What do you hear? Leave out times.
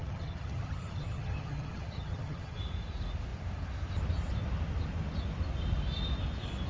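Steady high-pitched drone of insects, over a constant low rumble, with a few faint short calls scattered through it.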